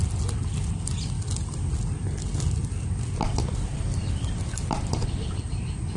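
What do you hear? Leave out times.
Shallow water sloshing and dripping as a long ring trap net holding small fish is handled, over a steady low rumble.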